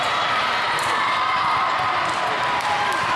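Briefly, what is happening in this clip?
Steady din of a busy indoor volleyball tournament hall: many overlapping voices talking and calling, with volleyballs bouncing on the court floors now and then.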